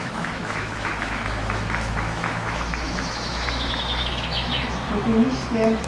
Sudeikiai, Lithuania, poetry reading, birds
the churchyard. international poetry festival.
Utena district municipality, Lithuania